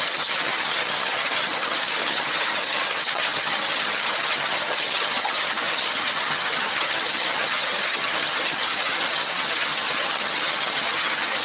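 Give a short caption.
Steady rain falling, a hiss with scattered sharp ticks of individual drops striking.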